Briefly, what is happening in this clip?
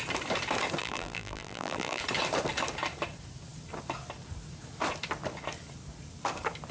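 Hard plastic toys of a baby's activity saucer clattering and rattling as the baby bangs and plays with them.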